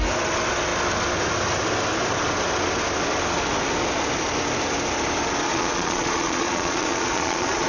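Chevrolet Tornado pickup's four-cylinder engine idling steadily, heard close up with the hood open.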